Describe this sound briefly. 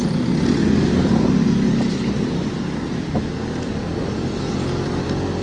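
Motorcycle engine running while riding along, with wind buffeting the microphone.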